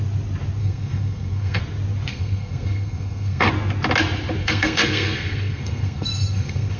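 Sharp metallic clinks and knocks of hand tools and bolts being handled on the suspension arm, bunched together about halfway through, over a steady low hum.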